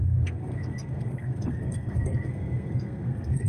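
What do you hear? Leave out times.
Truck cab on the move: steady low engine and road rumble that swells and eases, with a faint steady whine and many small rattles and clicks from the cab.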